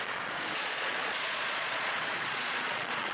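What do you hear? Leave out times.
Ice hockey in play: a steady scraping hiss of skate blades on the ice, cut by several sharp clacks of sticks and puck.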